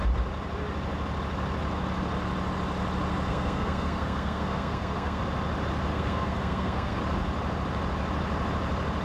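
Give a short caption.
A large vehicle engine idling steadily, a low even hum.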